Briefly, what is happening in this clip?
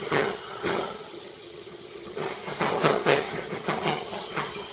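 Handling noise.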